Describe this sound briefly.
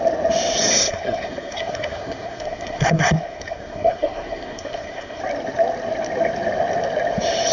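Scuba diver breathing through a regulator underwater.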